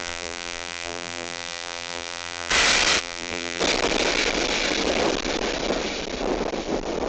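Eurocopter EC135 air ambulance helicopter taking off: loud rushing rotor and turbine noise, with rotor wash buffeting the microphone, fading over the last few seconds as it climbs away.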